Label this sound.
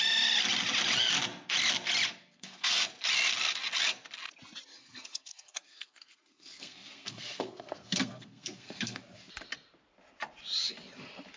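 power drill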